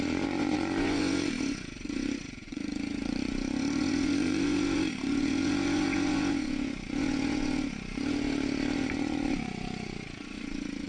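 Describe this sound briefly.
Bashan 200 quad's single-cylinder four-stroke engine running under way. The pitch rises and falls as the throttle is opened and eased off several times.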